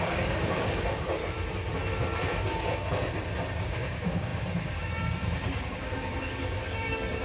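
Passenger express train in motion: a steady rumble from the running coach with the clickety-clack of wheels on the rails.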